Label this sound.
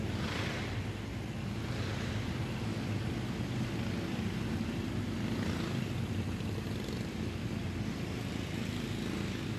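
kart engine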